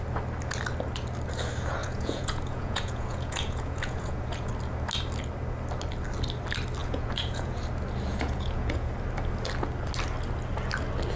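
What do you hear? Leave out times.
Close-miked eating: chewing and biting, with many small sharp clicks and light crunches throughout.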